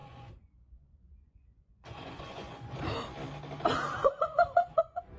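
Home inkjet printer working: its motors start up after a short pause and run with a mechanical whirring, then a quick run of about five short pitched whirs around four seconds in.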